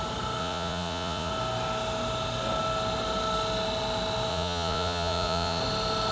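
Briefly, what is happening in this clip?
Steady hum of powered-up shop machinery.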